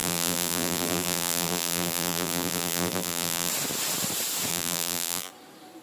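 Goat brain with masala frying in hot oil in a kadai: a steady sizzle that cuts off suddenly about a second before the end.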